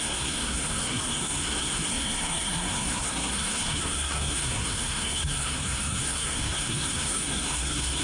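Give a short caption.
Canon TS6360 inkjet printer printing a photo: a steady mechanical whir and hiss as the print head works and the paper feeds out.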